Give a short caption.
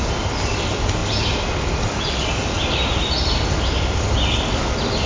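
Songbirds calling in spring woods.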